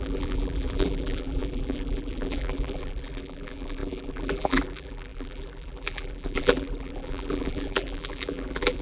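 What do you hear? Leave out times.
GT Aggressor Pro mountain bike ridden along a dirt trail: tyres rolling on dirt under a steady low rumble, with sharp clicks and rattles from the bike over bumps.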